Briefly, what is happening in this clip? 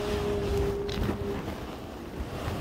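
Rumbling, rustling noise of a covered microphone being rubbed or shifted.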